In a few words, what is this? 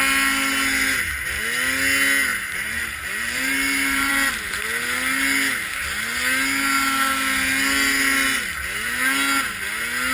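snowmobile engine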